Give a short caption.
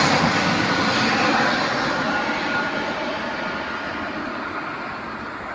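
Airbus A321neo airliner's jet engines passing low overhead, the noise fading steadily as it draws away.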